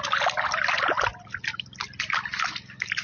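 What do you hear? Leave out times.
A hooked catfish thrashing and splashing in muddy shallow water at the bank as it is landed.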